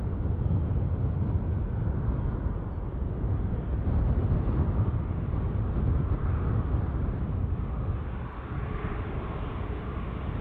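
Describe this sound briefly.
Jet airliner engines rumbling steadily as a plane comes in to land.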